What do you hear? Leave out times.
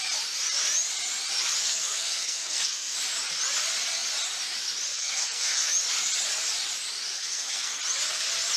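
Several 1/24-scale GTP slot cars racing, their small electric motors whining at high pitch. The many overlapping whines keep rising and falling as the cars speed up on the straights and brake into the turns.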